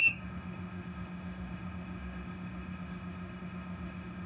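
Nurture Right 360 incubator control panel giving one short, high beep as the menu button is pressed, the first step of holding it down to enter setting mode. Under it the incubator runs with a faint, steady hum.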